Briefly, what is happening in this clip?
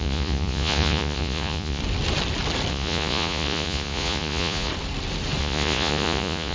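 Heavy rain pelting a car's windshield and roof as a steady hiss, over the low rumble of the car driving on a wet road.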